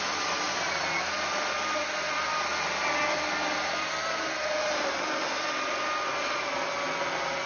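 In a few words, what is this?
chainsaw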